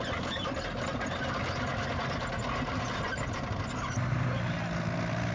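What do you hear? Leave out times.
Old tractor engines running.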